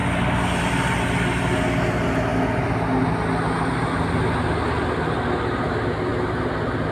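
Fiat 640 tractor's diesel engine running steadily while it drives a wheat thresher, the engine's hum mixed with the thresher's constant mechanical rushing.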